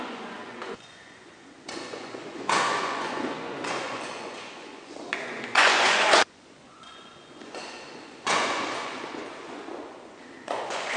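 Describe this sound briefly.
A badminton rally.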